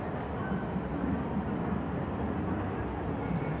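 Steady outdoor city background noise: an even low rumble, with faint voices in the distance for a moment in the middle.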